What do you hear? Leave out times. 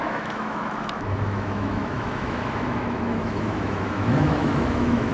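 Audi RS6 Avant's twin-turbo V8 accelerating hard, revs climbing through a gear change.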